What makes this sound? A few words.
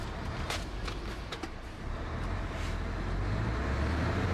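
truck engine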